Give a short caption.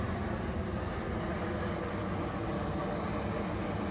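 Steady rush of the Lower Düden Waterfall's falling water.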